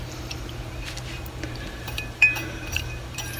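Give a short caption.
Small copper chain clinking faintly against a glass measuring cup as it is dipped and moved in tarnish remover.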